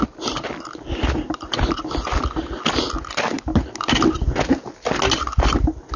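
Footsteps crunching on a gravelly dirt trail, about two a second, with the scuffing of shoes on grit.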